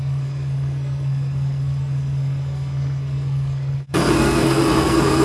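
A steady low hum, then about three and a half seconds in, a sudden change to a butane micro torch burning with a steady hiss, its flame heating a water heater thermostat's bimetallic disc.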